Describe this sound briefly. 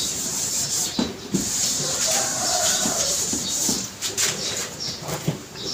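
Whiteboard eraser rubbing across a whiteboard, wiping off marker writing: a faint, steady scrubbing sound with a few sharp knocks.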